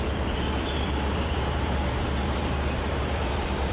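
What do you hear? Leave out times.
Steady outdoor noise with a constant low rumble.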